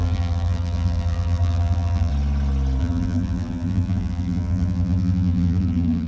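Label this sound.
car engine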